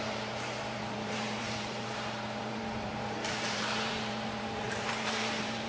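Steady machine hum with a few fixed tones, like a large ventilation unit, over a wash of noise, with a few faint knocks from sticks and skates on the rink.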